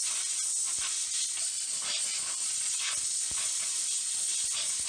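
Compressed-air blow gun giving a loud, continuous hiss of air as it blows dirt off a car's front brake hose line.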